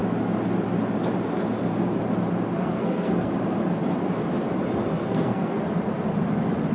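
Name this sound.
train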